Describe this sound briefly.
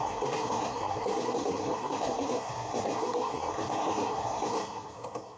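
Maharaja Express luxury passenger coaches passing close by at speed: a steady rumble with a regular clickety-clack of wheels over rail joints.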